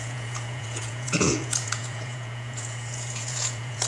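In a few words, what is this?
room tone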